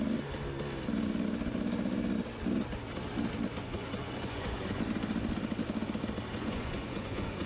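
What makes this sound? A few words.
dirt bike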